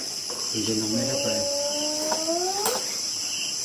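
Steady high-pitched chorus of crickets. A voice rises in a long drawn-out tone in the middle, and there is a sharp click near the end.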